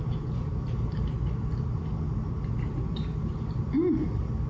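Close-up chewing and mouth sounds of someone eating: faint scattered wet clicks over a steady low hum. About four seconds in there is one short hum-like note that rises and falls.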